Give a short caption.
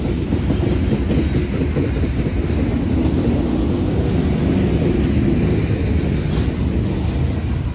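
A BNSF freight train's loaded coal cars roll past close by, making a steady, loud rumble of steel wheels on the rails.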